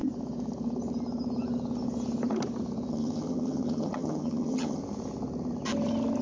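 An engine running steadily, with a few light knocks over it. Near the end it gets louder and a higher steady tone joins.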